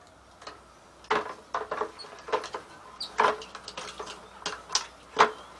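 Irregular sharp clicks and taps of plastic winemaking gear being handled, a dozen or so over about five seconds: siphon tubing and its filler piece in use filling a spray bottle with sanitizer.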